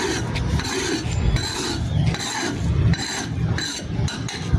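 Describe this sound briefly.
A small hand tool scraping and chopping at dry soil and debris on a concrete floor, in a quick, uneven run of strokes.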